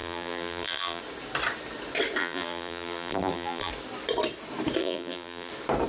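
Curry masala of onions and ground spices sizzling in oil in a metal pan. A wooden spatula stirs and scrapes against the pan in about a dozen irregular strokes.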